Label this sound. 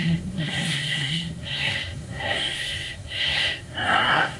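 camera gimbal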